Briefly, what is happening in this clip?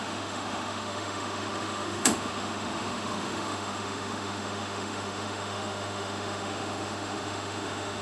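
Metal lathe running while screw-cutting a BSP thread in a brass fitting: a steady motor and gear hum with the tool cutting. There are a few sharp knocks.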